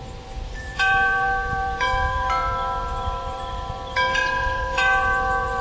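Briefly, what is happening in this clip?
Metal wind chimes ringing, struck irregularly in small clusters, with several pitches sustaining and overlapping, over a low rumble of wind.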